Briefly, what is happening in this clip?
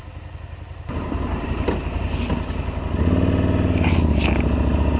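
Motorcycle engine running as the bike rides along, heard from a camera mounted on the bike.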